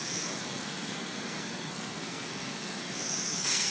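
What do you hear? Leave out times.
Steady machinery noise in a tile factory hall.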